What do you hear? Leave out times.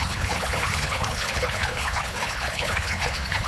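Small stream flowing and trickling over stones, a steady rush of water.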